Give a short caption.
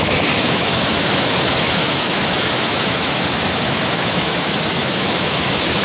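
Cyclone wind and heavy rain, a steady rushing noise.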